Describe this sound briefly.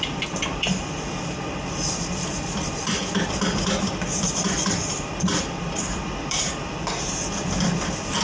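Wooden spatula stirring dry flour as it is toasted in a frying pan, scraping and knocking against the pan.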